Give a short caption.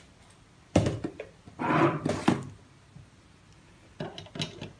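Screwdriver and needle-nose pliers working small bolts out of a metal printer plate on a wooden table: irregular small clicks, scrapes and knocks of tool and metal parts.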